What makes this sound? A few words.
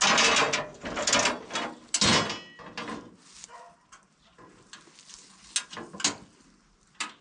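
dog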